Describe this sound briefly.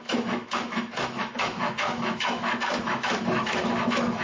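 Wooden rabbet plane shaving yellow pine in quick, repeated strokes while cutting a tenon cheek.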